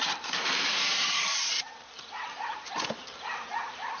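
Polystyrene insulation board dragged out against the wooden hive body. A few clicks, then about a second and a half of loud scraping that stops abruptly, and a single knock a little later.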